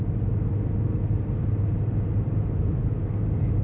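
Steady low rumble of a car's engine and tyres on the road, heard inside the cabin while driving.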